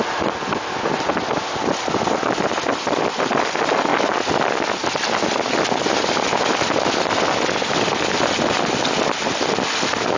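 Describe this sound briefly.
Wind buffeting the microphone over the rushing and splashing of water along the hull of a small motorboat under way, a dense, steady noise full of quick irregular gusts.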